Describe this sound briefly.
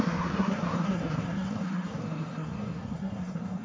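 Insects droning steadily on one high, unbroken note.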